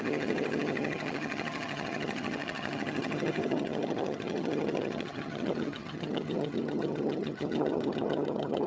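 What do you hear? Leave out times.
Kubota ZT155 single-cylinder diesel engine on a two-wheel walking tractor chugging steadily under load as it pulls a plough through wet paddy mud.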